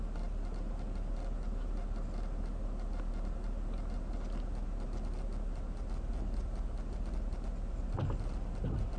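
Steady low rumble inside a stopped car, with faint rapid ticking, and three short thumps near the end, the first the loudest.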